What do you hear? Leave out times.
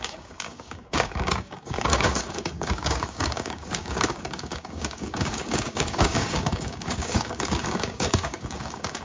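Brown paper bag crinkling and rustling as it is handled and opened.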